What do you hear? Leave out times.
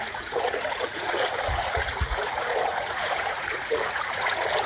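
Shallow river running over a stony bed: a steady rippling, gurgling flow of water. A short high bird call sounds a few times over it.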